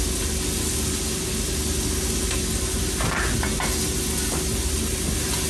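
Food sizzling steadily in an enamelled pot on a stove as it is stirred, with a few brief scrapes and knocks of the stirring utensil against the pot about halfway through and again just before the end.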